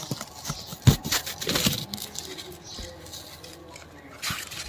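Irregular rustling, soft knocks and scrapes as a phone is handled close among fig leaves and branches, with one louder thump a little over half a second in.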